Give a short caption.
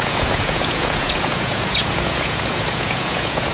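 Steady rain falling on a puddle and palm fronds, with the ticks of many individual drops through an even hiss.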